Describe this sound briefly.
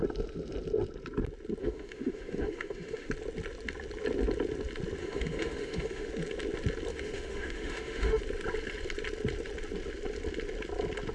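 Underwater ambience heard from a submerged camera: a muffled steady watery rush scattered with many faint clicks and crackles.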